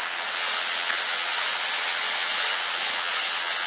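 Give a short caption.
Water gushing from the Hume Dam spillway gates and plunging into the river below: a loud, steady rush of falling water.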